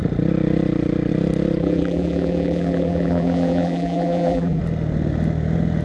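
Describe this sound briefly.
Enduro dirt bike engine running hard, its revs rising and falling again and again as the rider opens and closes the throttle, heard from the rider's helmet.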